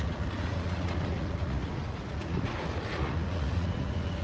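Diesel engines of tracked demolition excavators running with a steady low drone, with a brief swell of noise about two and a half seconds in.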